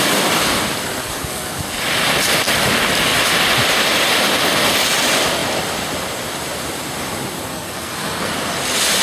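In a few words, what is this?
waves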